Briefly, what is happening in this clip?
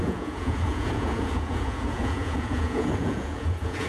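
JFK AirTrain car (Bombardier ART Mark II) running along its elevated guideway, heard from inside.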